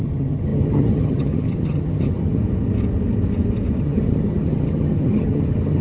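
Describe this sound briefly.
Coach bus on the move: a steady low rumble of engine and road noise with a faint engine hum.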